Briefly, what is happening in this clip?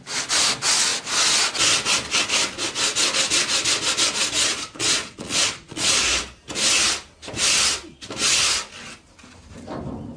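Hand-sanding bare wood with sandpaper.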